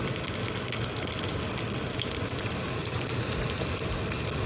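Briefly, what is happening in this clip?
Chicken siomai pan-frying in hot oil: a steady sizzle with scattered crackles.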